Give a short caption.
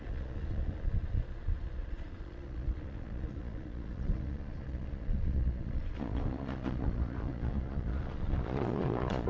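Wind buffeting the microphone with a steady low rumble while moving along with an electric unicycle, under a faint hum that slowly drifts in pitch.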